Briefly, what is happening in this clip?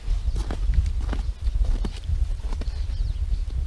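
Footsteps on hard-packed, slippery snow, over a loud, uneven low rumble of wind on the microphone. A few faint, high bird chirps come through now and then.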